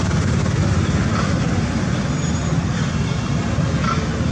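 Steady low background rumble, with two faint short chirps, one about a second in and one near the end.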